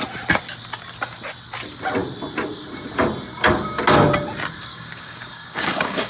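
Cast trailer hub and brake drum being worked off a 10,000 lb axle spindle by hand: scattered metallic clicks and scrapes, then a loud clank about four seconds in with a short metallic ring.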